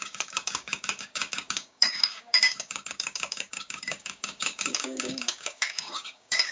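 A fork stirring an egg, butter and almond-flour batter in a ceramic ramekin, clicking quickly and steadily against the sides and bottom, with a few short pauses.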